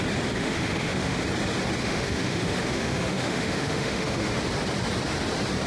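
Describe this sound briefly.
Steady rush of falling water from a waterfall.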